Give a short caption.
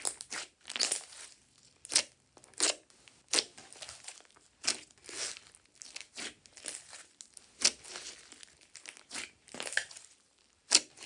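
Glossy slime being stretched, folded and pressed by hand, giving sharp sticky pops and crackles in irregular clusters, with a couple of short lulls.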